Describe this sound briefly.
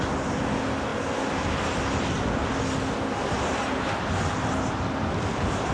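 A large Caterpillar hydraulic excavator's diesel engine running steadily under load while its bucket digs and scrapes through broken rock.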